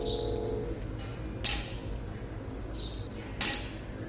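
Sharp taps about every two seconds, which fit ceremonial staffs struck on stone steps, with high bird chirps in between. A held ringing tone fades out in the first second.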